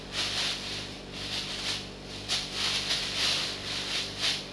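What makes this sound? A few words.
plastic bag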